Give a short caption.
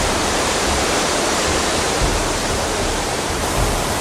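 Floodwater pouring over a ledge and churning into spray: a steady, dense rushing of water.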